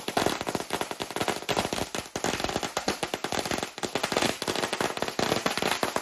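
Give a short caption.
Ground fireworks going off in a dense, rapid run of loud cracks and bangs, with three short breaks.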